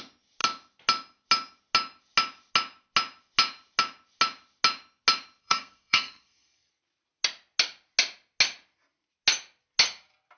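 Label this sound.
hammer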